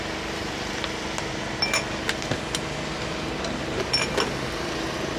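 Glass tumblers clinking and tapping several times as soaked basil seeds are spooned into them. Some of the clinks ring briefly. A steady hum runs underneath.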